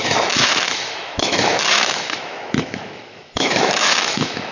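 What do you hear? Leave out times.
Brothers Pyrotechnics 'Light Brigade' 350-gram fireworks cake firing shot after shot.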